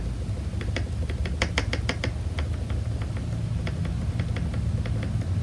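Makeup sponge dabbing acrylic paint onto small wooden cutouts: light, irregular taps, several a second.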